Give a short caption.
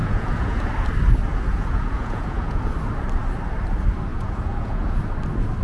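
City street traffic: cars passing on a multi-lane road, a steady rumble of engines and tyres.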